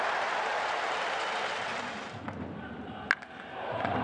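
Stadium crowd clapping and cheering that dies down. About three seconds in comes a single sharp crack of a baseball bat hitting a pitch, the loudest sound, and the crowd noise swells again just after.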